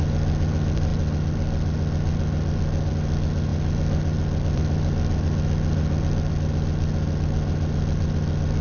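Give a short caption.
Orion VII transit bus engine running with a steady low hum that holds an even pitch throughout, heard from inside the passenger cabin.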